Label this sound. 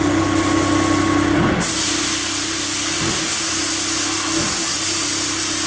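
forklift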